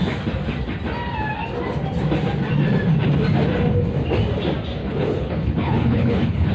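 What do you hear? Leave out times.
Running noise of a moving passenger train heard from inside the carriage: a steady low rumble with the clickety-clack of the wheels over the rail joints.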